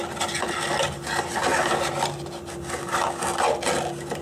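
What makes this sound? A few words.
scraping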